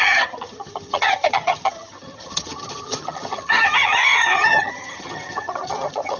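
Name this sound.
rooster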